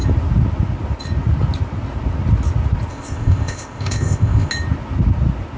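Close-miked chewing and eating, with several short ringing clinks of a utensil against a dish.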